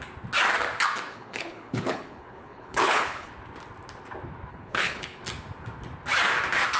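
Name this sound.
packing tape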